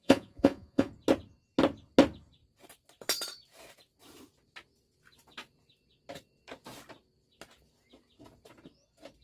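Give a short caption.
Sharp strikes of a hand tool on bamboo during bamboo wall construction.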